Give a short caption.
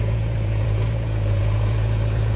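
Massey Ferguson tractor's diesel engine running steadily with a low, even hum.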